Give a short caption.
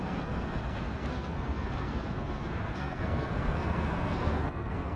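Diesel freight locomotives rolling past with wheels clattering on the rails.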